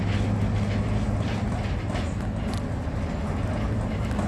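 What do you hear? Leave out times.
Steady low rumble of a road vehicle driving at speed, heard from inside it, with road noise and frequent light rattles and knocks from the body.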